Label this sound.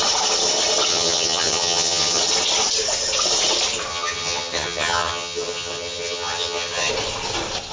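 running water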